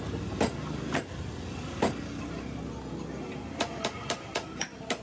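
Sharp hammer blows on metal at a scooter's rear wheel hub, a step in replacing its worn wheel bearing: five strikes about half a second apart, then a quicker run of about ten lighter strikes from about three seconds in. A low rumble of road traffic runs underneath in the first half.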